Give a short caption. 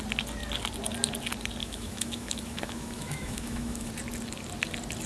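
A kitten chewing and biting boiled fish: a run of irregular, rapid chewing clicks.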